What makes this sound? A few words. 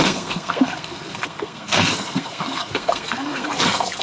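water splash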